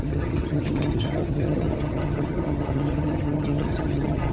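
Harbour ferry's engine running under way with a steady hum, and wind buffeting the microphone on the open deck.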